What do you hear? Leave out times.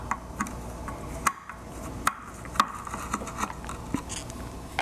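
Small screwdriver working at the screws, circuit board and plastic housing of a Ryobi 40V lithium-ion battery pack: irregular sharp clicks, taps and scrapes of metal on plastic, over a steady low hum.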